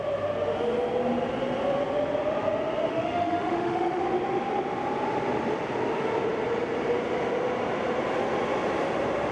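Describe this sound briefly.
Metro train pulling out of the station, its electric traction motors whining upward in pitch as it accelerates away over rumbling wheels.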